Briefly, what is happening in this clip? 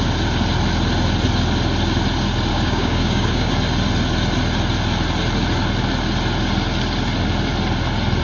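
Mahindra 575 DI Yuvo Tech+ tractor's four-cylinder diesel engine running steadily under load while driving a rotavator through a flooded paddy field.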